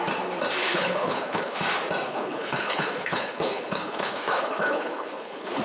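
An irregular run of sharp taps or knocks, about three a second, thinning out about four and a half seconds in.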